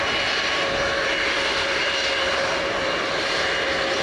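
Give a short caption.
Frontier Airlines Airbus A320-family twin-engine jet airliner landing. Its turbofan engines run steadily with a continuous whine in two pitches, a middle tone and a high one, over a broad rush of jet noise.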